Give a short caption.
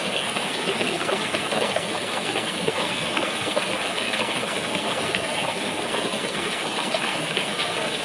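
Small rocky stream running over and between stones: a steady rush of flowing water.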